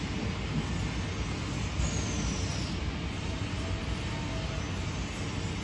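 Rectangular-tub piston filling and capping machine running, a steady mechanical noise, with one sharp knock near the end.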